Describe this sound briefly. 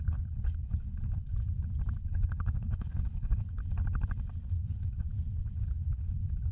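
Steady low rumble heard inside a vehicle driving on a rough dirt road, with constant small rattles and knocks as it jolts over the bumpy surface.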